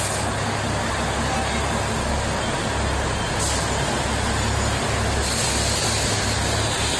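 Narrow-gauge diesel locomotive running with a steady low engine sound as the toy train rolls slowly along the platform.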